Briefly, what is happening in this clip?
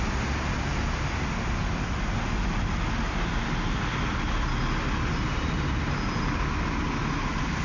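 Steady road traffic on a busy city street: a rumble of engines and tyres.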